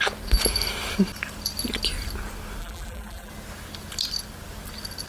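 Cavalier King Charles spaniel puppy playing and being petted right at the microphone: small clicks and rustles of fur and hands, busiest in the first two seconds, then quieter, with one sharp click about four seconds in.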